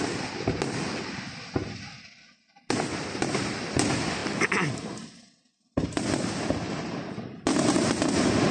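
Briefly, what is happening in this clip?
Aerial firework shells bursting.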